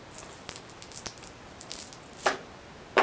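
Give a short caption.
A stiff card pink bollworm delta trap and its sticky insert being folded and handled. There is a quick run of crackles and rustles.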